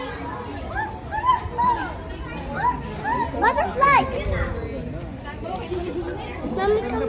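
Children's voices and people chattering, with a run of high, rising-and-falling calls in the first half.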